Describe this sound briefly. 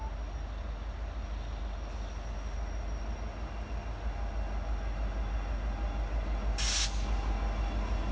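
Norfolk Southern diesel freight locomotives approaching and passing with an intermodal train. The horn gives short blasts.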